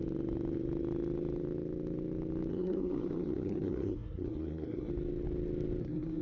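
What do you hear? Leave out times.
Triumph America parallel-twin motorcycle engine pulling away and accelerating.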